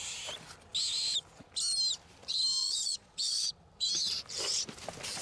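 Rat squealing in distress as it is caught by hand: about six short, shrill squeals in quick succession, each wavering in pitch.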